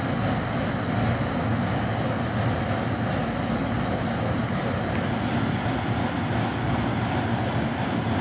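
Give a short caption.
A steady, unbroken low rumble with a hiss over it, unchanging in level and without any rhythm.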